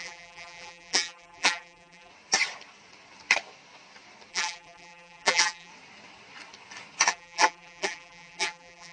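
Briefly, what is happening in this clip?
Metal spatula scraping and knocking against a metal wok while stir-frying bean sprouts with pork and chives.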